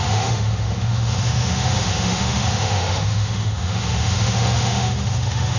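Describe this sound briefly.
Demolition derby pickup trucks' engines running loudly together.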